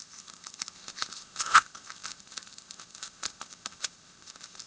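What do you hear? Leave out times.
Handcuffs ratcheting.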